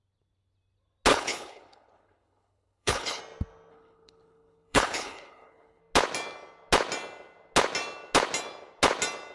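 Eight shots from a Walther-made Colt Government Model 1911A1 pistol chambered in .22 Long Rifle, fired one at a time. Each is a sharp crack trailing off in a short echo. The first comes about a second in, and the shots come quicker toward the end.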